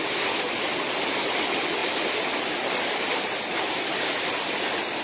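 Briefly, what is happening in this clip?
The Bregalnica river rushing steadily, swollen high and fast by heavy rain.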